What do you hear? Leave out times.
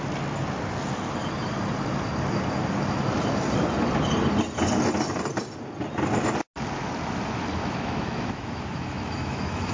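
Electric street trams, Tatra T3s among them, running along street track: a steady rolling rumble with a low hum, over city traffic.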